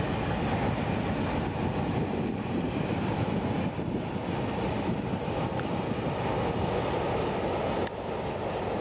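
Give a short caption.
Class 56 diesel locomotive's Ruston-Paxman V16 engine working hard under power, a loud, steady screaming note as it hauls its train. This high-revving scream is the typical Class 56 'thrash'.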